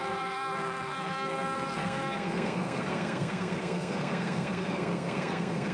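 Diesel locomotive's horn sounding one sustained chord that fades out about two and a half seconds in, over the steady rumble of the passenger train running past.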